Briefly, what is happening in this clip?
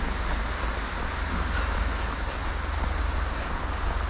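Wind buffeting the microphone in a nor'easter snowstorm.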